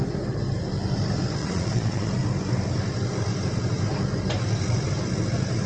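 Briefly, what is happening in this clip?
Shantui SE135 crawler excavator's diesel engine running steadily as it swings and works its bucket while loading a dump truck.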